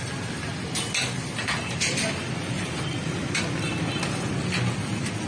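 Metal spatula scraping and clinking on a flat griddle, with a handful of sharp, irregular clicks over the steady sizzle of eggs frying.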